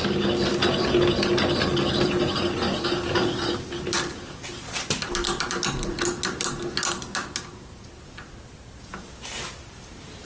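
A small lathe's carriage traversing along the bed, heard as a faint steady whir with a held hum for about four seconds. This gives way to a run of light metallic clicks and taps as the dial indicator on its magnetic base is handled, then a short rustle near the end.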